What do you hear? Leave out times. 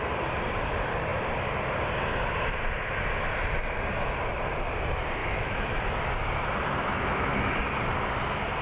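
Jet engines of an Airbus A350 (Rolls-Royce Trent XWB) running at taxi power as the airliner rolls along the taxiway close by: a loud, steady jet roar with a heavy low rumble.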